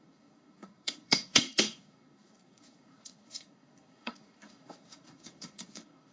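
Chef's knife chopping garlic cloves on a wooden cutting board. There are four hard knocks a little over a second in, then a run of lighter, quicker taps at about four a second.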